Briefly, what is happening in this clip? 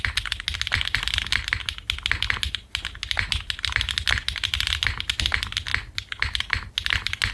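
Typing on a Singa Unikorn mechanical keyboard with factory-lubed HMX Cheese linear switches, a polypropylene plate and GMK keycaps.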